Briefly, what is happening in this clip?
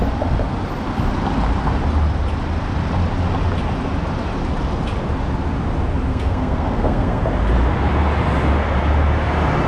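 A vehicle in motion: a continuous loud rumble and running noise.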